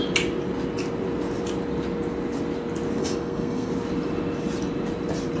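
Fingers mixing and mashing rice on a stainless steel plate: soft squishing with a few light clicks and scrapes against the metal, over a steady hum.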